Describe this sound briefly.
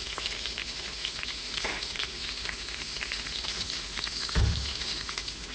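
Pork belly chunks sizzling and crackling as they fry in their own rendered fat, with no oil added.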